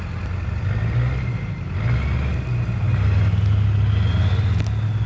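Pickup truck diesel engines running hard under load, pulling a stump out on a chain and tow strap, with the engine sound swelling as the pull builds. A whine climbs in pitch from about one and a half seconds in, and a single sharp snap comes about four and a half seconds in as the stump gives way.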